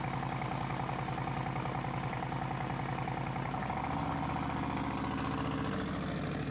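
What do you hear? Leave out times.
Harley-Davidson Road Glide V-twin with TAB Performance slip-on exhaust: a few faint clicks and knocks.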